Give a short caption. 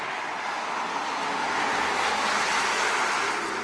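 A Ford Mustang driving past.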